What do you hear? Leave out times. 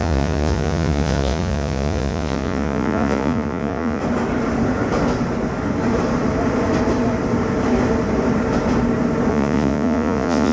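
Kanto Railway KiHa 532 diesel railcar running along the line, heard from inside the cab: the diesel engine's drone mixed with the noise of wheels on rails.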